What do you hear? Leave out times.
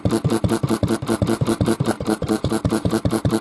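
Kubota AN-type single-cylinder kerosene stationary engine running steadily, with a fast, even beat, its valve cover off and the valve gear exposed.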